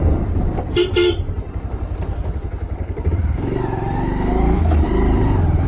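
A motorcycle horn beeps twice in quick succession about a second in, over the steady low running of a Bajaj Pulsar's single-cylinder engine at low speed.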